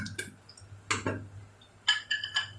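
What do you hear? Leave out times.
Wooden chopsticks tapping and scraping against a nonstick wok while fried tempe fritters are turned: a scatter of light, irregular clicks and knocks over a low steady hum.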